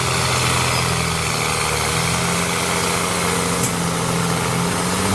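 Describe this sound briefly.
Farm tractor's diesel engine running at full load while pulling a weight sled, one steady deep drone.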